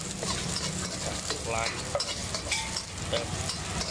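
A metal spatula scraping and clattering against a wok, stir-frying chopped garlic, chili and meat in hot oil that sizzles steadily.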